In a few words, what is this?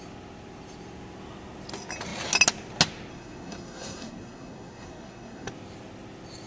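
workshop machinery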